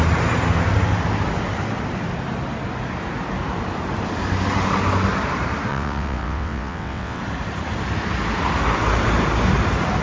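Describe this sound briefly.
Road traffic going by.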